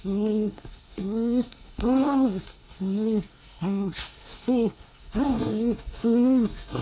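Miniature schnauzer growling in a string of short, pitched bursts, about ten of them, each a rising-and-falling rumble, while tugging on a toy. It is play growling during a game of tug-of-war.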